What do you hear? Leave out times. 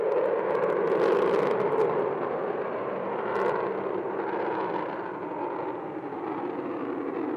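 Avro Vulcan XH558's four Olympus turbojets heard from the ground as the bomber flies its display.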